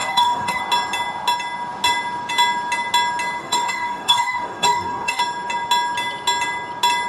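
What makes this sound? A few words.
crossing bell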